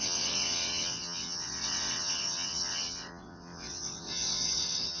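Airbrush spraying paint with a steady high hiss over a constant low electric hum. The hiss cuts out briefly a little past three seconds in, then resumes.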